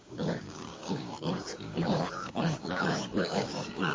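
Kune Kune piglets grunting, a run of short grunts two or three a second.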